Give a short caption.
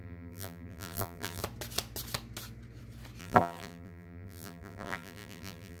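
Oracle cards being shuffled and handled: a run of light card clicks and flicks.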